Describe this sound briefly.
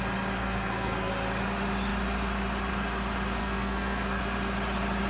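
1973 John Deere 450B crawler dozer's four-cylinder diesel running steadily on its first run after an in-frame overhaul with new cylinders, pistons, rings, head and rod bearings.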